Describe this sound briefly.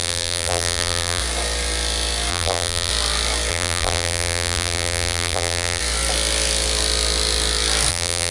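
Electric dog grooming clippers with a #5 blade running steadily, with a few light clicks.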